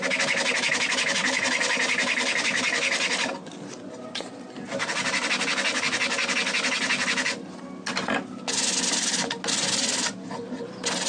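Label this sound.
sandpaper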